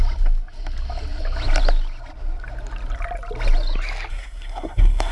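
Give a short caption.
Underwater ambience through a camera housing: a steady low rumble with faint scattered ticks.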